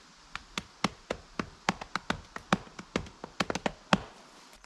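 A quick, irregular series of sharp taps, about twenty of them, stopping just after four seconds in.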